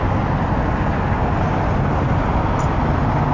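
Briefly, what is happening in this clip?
Steady hum of road traffic, an even rumble with no single vehicle standing out.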